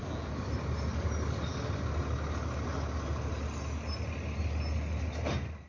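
A heavy road vehicle running close by, a loud steady low rumble. A brief sharp noise comes near the end.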